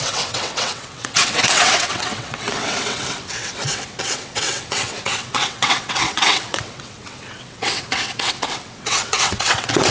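A cheap paintbrush scrubbing green paint onto a craft pumpkin's stem in quick, irregular strokes, a dry scratching rasp. There is a sharper knock near the end as the cutout is handled.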